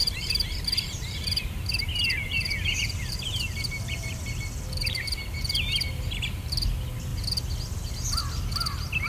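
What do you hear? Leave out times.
Insects chirping in a fast, steady pulse, with many short bird calls over them and a low rumble underneath.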